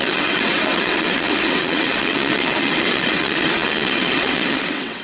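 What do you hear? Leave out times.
Loaded-looking LKAB iron ore train's ore wagons rolling past on the rails.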